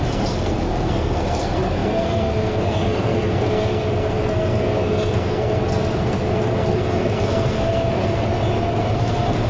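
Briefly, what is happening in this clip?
Interior of a Scania K230UB single-deck-chassis double-decker bus under way: the engine and drivetrain running with a whine that slowly rises and falls with road speed, over steady road rumble and small rattles and clicks from the body and fittings.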